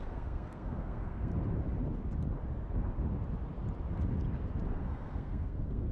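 Strong wind buffeting the microphone: a loud, uneven low rumble that swells and dips.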